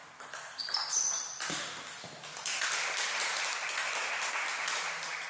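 Table tennis rally: the celluloid ball clicks sharply off the paddles and table for a few strokes. About two and a half seconds in, when the point ends, it gives way to a burst of applause from the small crowd.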